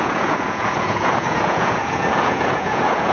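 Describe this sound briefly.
Rental racing kart engine running hard on track.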